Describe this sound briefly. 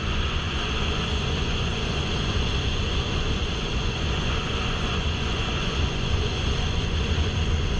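Motorcycle engine running steadily at highway cruising speed, under a constant rush of wind noise on a helmet-mounted microphone.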